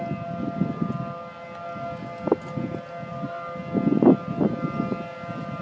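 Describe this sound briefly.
Outdoor tornado warning siren sounding a steady tone, held at one pitch. A few low bumps on the microphone cut across it.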